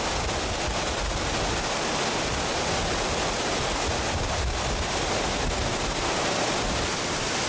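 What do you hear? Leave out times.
Tropical cyclone wind and heavy rain making a loud, steady rush of noise, with gusts buffeting the microphone in uneven low rumbles.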